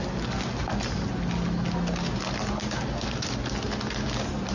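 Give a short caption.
Thin plastic bag crinkling and rustling as it is gathered and tied around a paper takeout box.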